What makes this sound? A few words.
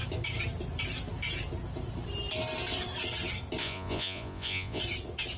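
wok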